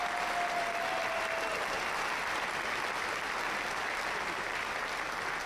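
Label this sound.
applause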